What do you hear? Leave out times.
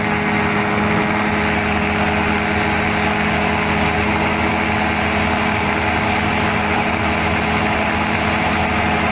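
Gyrocopter engine and pusher propeller running steadily in flight, with wind noise over the open cockpit.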